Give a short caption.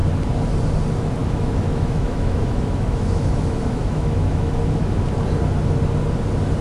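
Steady low hum and hiss of room background noise, with a few faint clicks of laptop keys being typed.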